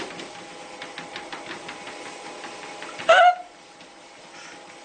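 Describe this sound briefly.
A treadmill running, with a steady motor hum and rapid ticking from the belt.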